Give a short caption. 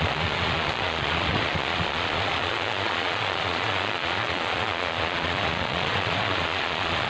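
Heavy rain pouring down steadily.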